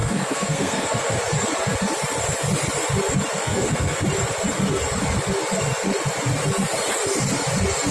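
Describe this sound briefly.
Wind buffeting the phone's microphone in an irregular low flutter, over a steady rushing hum.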